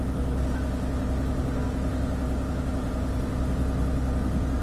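A river ferry's engine running steadily with a low hum, with water rushing along the hull as the boat crosses through waves.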